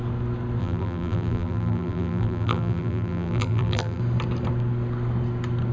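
Hand-held Phillips screwdriver turning small screws into a chrome lamp bezel: a scatter of light metal clicks and ticks as the tip seats and turns, over a steady low hum.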